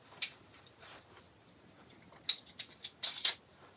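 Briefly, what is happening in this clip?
Small metal clicks, taps and rattles of the parts of a grinder's multi-jig being handled as its seat is taken out and a skew-chisel section fitted, coming in irregular clusters with quiet gaps between.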